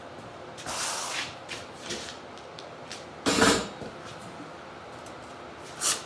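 Handling noises in a workshop while a person takes up an idle orbital sander: clothing rustle about half a second in, a loud thump about halfway, and a short sharp ripping sound near the end.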